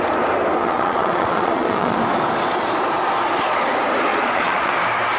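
HO-scale model train running along the track, heard close up from track level: a steady, even running noise of motor and wheels on rails.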